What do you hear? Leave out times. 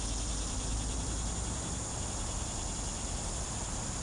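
Insects droning outdoors in a steady high buzz, with a low rumble underneath.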